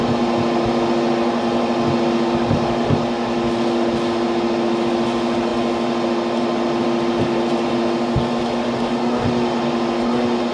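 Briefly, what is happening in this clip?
Vacuum running steadily, a constant hum with two low steady tones under a rushing noise, its hose nozzle sucking yellowjackets off the nest comb.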